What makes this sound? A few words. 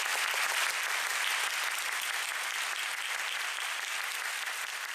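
applause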